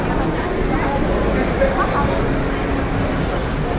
Taipei EXPO Park, Taipei - Walking through the bazaar
Walking through the bazaar, Various shops voices, Binaural recordings, Zoom H4n+ Soundman OKM II
Taipei City, Taiwan, 8 February 2014, 15:43